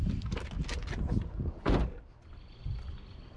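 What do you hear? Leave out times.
Car door of a 2005 Chevrolet Trailblazer being opened and shut, with a series of sharp clunks.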